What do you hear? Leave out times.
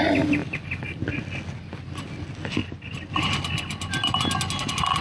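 A few faint short chirps early on.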